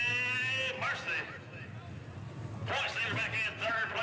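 Speech: a man talking, with a steady low hum underneath.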